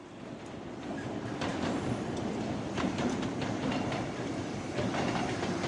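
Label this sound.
train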